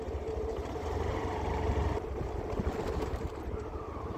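Motorcycle engine running while riding along a road, with road and air noise; the higher part of the noise drops away suddenly about two seconds in.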